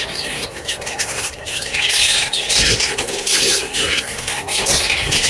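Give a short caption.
Budgerigars squawking and chattering in harsh, scratchy calls, squabbling during a fight over the nest box.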